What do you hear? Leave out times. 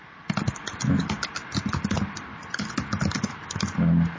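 Typing on a computer keyboard.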